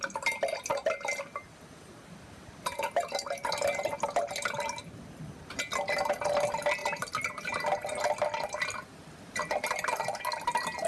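Rice vinegar poured into a glass mason jar in four short pours with brief pauses between them. The splashing liquid carries a steady ringing tone from the jar.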